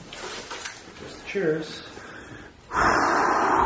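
A person's voice: a brief wordless vocal sound, then about three seconds in a louder, long breathy exhale or gasp lasting over a second.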